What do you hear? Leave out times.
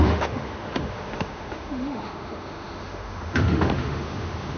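Mercedes-Benz Econic bin lorry running, its Terberg OmniDEL bin lifts raising and tipping wheelie bins, with repeated knocks and bangs of plastic bins against the lift and body.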